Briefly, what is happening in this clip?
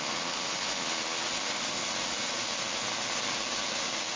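Millermatic 252 MIG welder running a continuous bead, welding bushings into a steel mower part.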